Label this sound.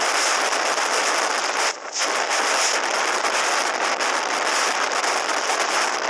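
wind noise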